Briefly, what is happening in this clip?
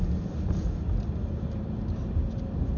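Car cabin noise while driving: a steady low rumble of engine and tyres on the road.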